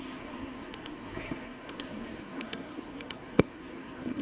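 Scattered clicks from a computer mouse and keyboard while probes are picked from a list. One heavier knock comes a little past halfway, over a faint steady hum.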